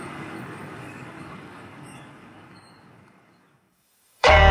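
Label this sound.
vehicle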